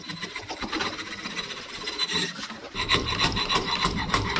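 A timber-framing slick paring the surface of an air-dried oak beam by hand: a quick run of short scraping strokes of the steel blade shaving the wood. The strokes grow louder from about three seconds in.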